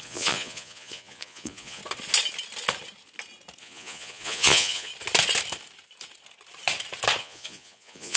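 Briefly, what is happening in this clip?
Swords striking steel plate armor and shields in an armored sparring bout: irregular metallic clanks and knocks, coming in quick flurries of several blows.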